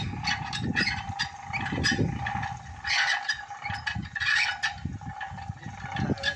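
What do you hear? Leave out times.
Borewell pump lifting machine running, its electric motor and gearing giving a steady whine as the pump's pipe is hauled up out of the borewell, with scattered metallic clicks and knocks.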